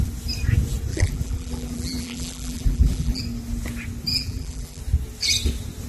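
A few short, high chirps from small birds, scattered irregularly, over low rumbling thumps; a faint steady hum starts about one and a half seconds in.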